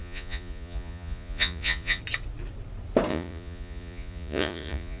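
Steel spoon clinking and tapping against small steel bowls while chilli powder is scooped and tipped onto flour: a few light clinks, with a quick cluster of them about two seconds in and softer knocks after.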